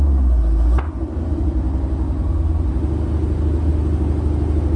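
1985 Corvette's 5.7-litre Tuned Port Injection V8 running at idle, loud and steady through the exhaust, with a single click about a second in.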